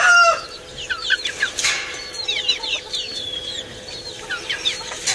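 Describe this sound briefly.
Young hens clucking and chirping with many short, falling calls.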